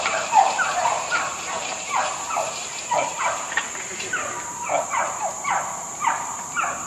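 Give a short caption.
Farm fowl calling in a dense run of short clucking and gobbling calls, many overlapping, over a steady high-pitched drone.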